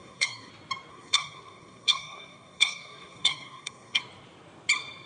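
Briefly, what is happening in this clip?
Eurasian coot calling.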